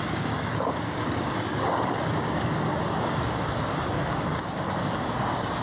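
Heavy rain falling steadily, a constant hiss over a low steady hum, with two faint short knocks about a second and two seconds in.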